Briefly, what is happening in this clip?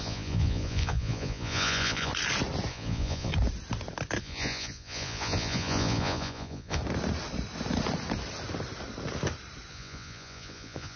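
Handling noises of a Jetboil stove on its gas canister: rustling and scraping of tent fabric and hands, with small clicks and knocks of the stove parts.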